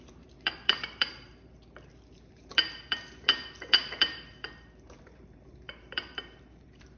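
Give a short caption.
Dishes and cutlery being handled: many sharp, ringing clinks and clatters of crockery and utensils knocking together, in irregular clusters.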